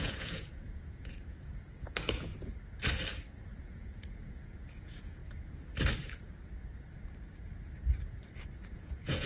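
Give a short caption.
Handling of yarn and stuffed crochet pieces.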